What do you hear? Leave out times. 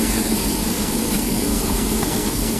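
Cabin noise of a Boeing 757-200 taxiing, heard from inside the cabin: the jet engines at low taxi power giving a steady low rumble with a constant hum.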